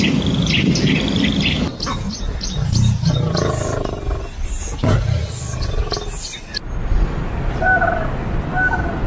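Wild animal sounds: birds chirping over low growls. About six and a half seconds in, the sound changes to a bird giving a few short, spaced calls.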